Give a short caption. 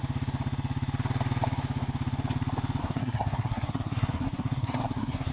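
A small petrol engine running steadily at one speed close by.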